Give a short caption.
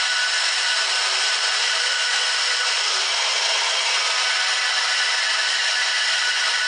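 Mastercraft 9-inch benchtop bandsaw running on its stock blade, slowly ripping a thin slice off a piece of walnut.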